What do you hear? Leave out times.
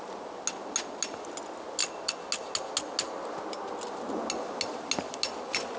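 Thin metal tent stakes being driven into snowy ground with the back of a hatchet head.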